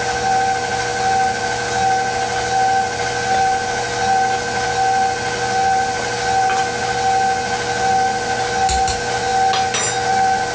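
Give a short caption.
KitchenAid bowl-lift stand mixer running at speed, its motor giving a steady whine as it beats sponge cake batter.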